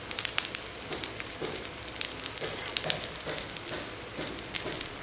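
Semolina uttapam batter frying in oil in a hot pan: a steady sizzle with many small crackles and pops.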